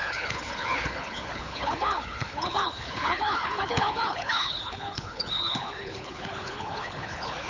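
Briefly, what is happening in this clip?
Many voices of players and onlookers calling out across a basketball court, with a basketball bouncing on the hard court surface now and then as it is dribbled.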